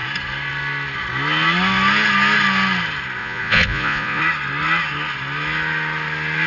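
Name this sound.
snowmobile engine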